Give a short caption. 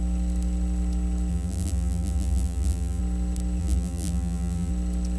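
Steady electrical hum with faint scattered crackle and static: the empty sound track of a silent film transfer.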